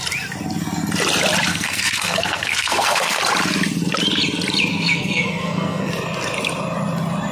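Water splashing and trickling as tilapia are handled in a wet net in shallow water, with irregular splashes strongest in the first half, over a steady low hum.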